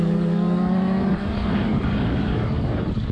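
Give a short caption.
Honda CBR1000RR Fireblade inline-four engine running hard under load. Its pitch sweeps up and down, dropping briefly several times and climbing again.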